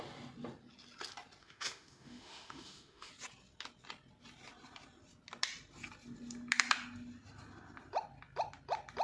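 Plastic clicks and snaps as the Nokia 110 feature phone's housing is handled and fitted back on. Near the end a quick regular run of short high chirps starts, about five a second.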